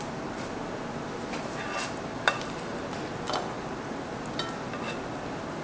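Spatula scraping and knocking food out of a nonstick frying pan onto a plate: a few light clicks and clinks, the sharpest about two and a half seconds in, over a steady low hiss.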